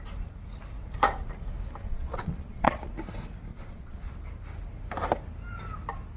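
Handling sounds of fishing bait being mixed by hand in a steel bowl: three sharp knocks or clicks, spaced about two seconds apart, over a low steady rumble. A faint bird call comes near the end.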